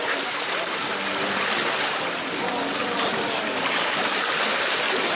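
Open-air lake ambience: steady wind and water noise, swelling louder for about a second around four seconds in.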